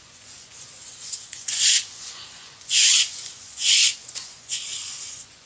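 Thin cord being drawn through the tight turns of a rope knob covering while stitching it in: three short rubbing rasps about a second apart, the middle one the longest, with a few faint handling clicks between.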